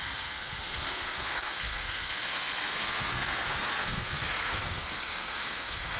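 Skis sliding and scraping over packed, groomed snow while skiing downhill, with wind buffeting the phone's microphone in uneven low gusts. The noise is steady and unbroken.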